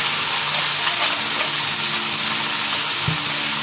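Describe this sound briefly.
Okra frying in hot ghee in a steel pot: a steady sizzling hiss.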